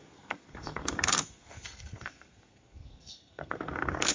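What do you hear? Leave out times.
Glass marbles rolling down white plastic rain-gutter channels in about six short runs, each ending in a sharp clack as a marble comes to rest against the row already stopped in the gutter.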